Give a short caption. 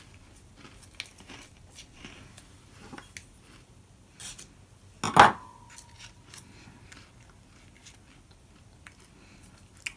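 Small rustles and crinkles of a plastic MRE peanut butter pouch being torn and worked open by hand.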